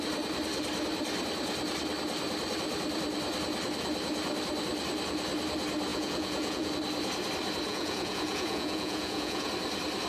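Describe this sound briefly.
Lathe spinning a large walnut blank while a bowl coring knife on a long handle is pushed into it, cutting out a core: a steady, loud mix of running machinery, cutting noise and a steady high-pitched whine.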